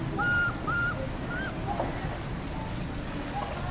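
A few short whistle-like animal calls: a rising call at the start, then three brief notes in quick succession within the first two seconds, over a steady outdoor background.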